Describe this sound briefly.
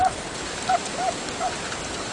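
Hunting hounds giving tongue in runs of short, high yelps, several in quick succession at times, the cry of the pack on a hare's trail.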